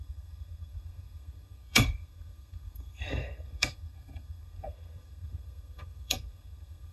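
A few faint small metal clicks as a knife blade presses a snap ring into the groove on the end of a rifle-stock screw: one sharp click with a brief ring about one and a half seconds in, then lighter clicks spaced about a second apart, with a short rustle between them.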